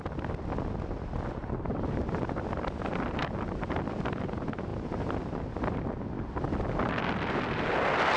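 Wind buffeting the microphone of a camera on a car driving down a mountain highway, a loud, rough rush that swells near the end.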